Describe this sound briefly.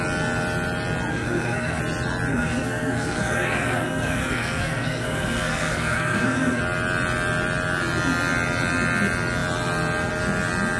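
Corded electric pet hair clippers running with a steady buzz as they are worked through a small white dog's long fur.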